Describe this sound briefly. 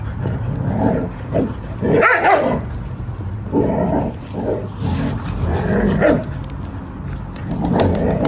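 Several dogs play-fighting, barking and growling.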